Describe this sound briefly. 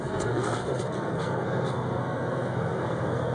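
Diesel engine of an 18-wheeler tractor running steadily at highway speed, heard from inside the cab with road noise.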